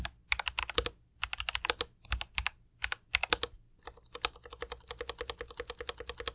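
Typing on an Aiguox GK83 aluminium-case custom keyboard fitted with Akko Jelly Blue switches and GMK-clone keycaps: an uneven patter of keystrokes, then, from about halfway, a fast, even run of keystrokes that stops just before the end.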